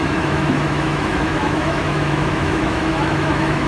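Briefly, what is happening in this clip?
Steady industrial machinery drone while a large girth gear is turned slowly in mesh with its pinion.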